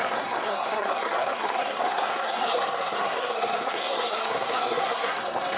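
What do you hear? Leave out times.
Gauge 1 live-steam model steam locomotive and its long train of wagons running past on the track: a steady, fast clatter of wheels over the rails mixed with the engine's steam exhaust.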